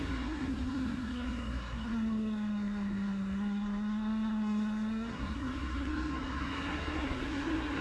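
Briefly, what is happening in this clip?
Kawasaki ZX-10R's inline-four engine heard onboard at speed.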